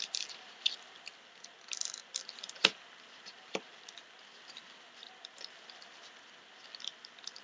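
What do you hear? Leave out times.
Paper pieces of an origami ninja star being handled, folded and creased by hand: faint crinkling and rustling in short, uneven bursts.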